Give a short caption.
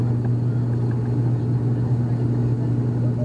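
ATR 72-600's Pratt & Whitney PW127M turboprop at takeoff power during the takeoff roll, heard from a cabin seat beside the propeller: a loud, steady low propeller drone over runway rumble.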